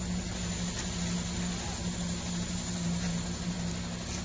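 Slipform concrete paver running: a steady low machinery hum from its engine and working gear while it lays the concrete slab.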